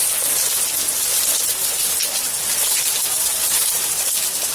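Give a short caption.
Steady rain falling on garden foliage and trees: an even, dense hiss with many separate drop ticks on the leaves.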